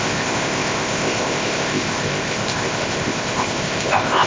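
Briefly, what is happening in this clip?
Mountain stream rushing steadily over rocks and a small cascade.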